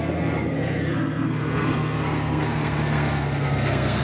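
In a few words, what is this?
propeller aircraft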